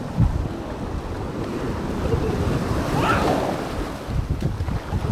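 Sea waves washing onto a sandy beach, with wind buffeting the microphone; a wave surges louder about halfway through.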